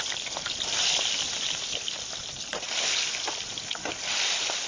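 Pieces of rohu fish frying in hot oil in a steel karai: a steady hissing sizzle with frequent crackles and pops.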